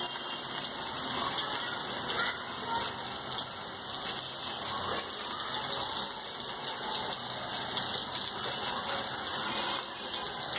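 Rava-coated mackerel shallow-frying in hot oil on a high flame: a steady sizzle.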